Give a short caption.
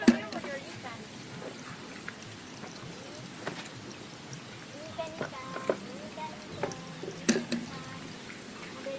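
Hand pruning shears snipping tomato truss stems: a few sharp clicks.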